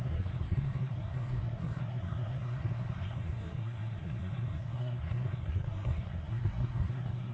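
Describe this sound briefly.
Steady low rumble throughout, with a few faint short calls or chirps above it.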